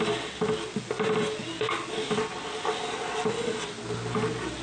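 Chalk scratching and tapping faintly on a blackboard as letters are written, in short, irregular strokes.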